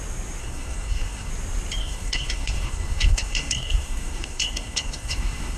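Airsoft guns firing three short, faint bursts of sharp clicking shots, three to five shots in each, starting about two seconds in.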